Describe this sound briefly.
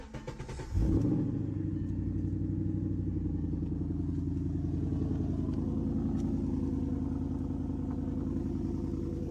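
2014 Ford Mustang GT's 5.0-litre V8 being cold-started.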